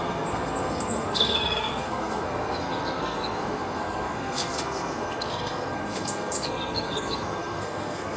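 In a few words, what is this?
songbird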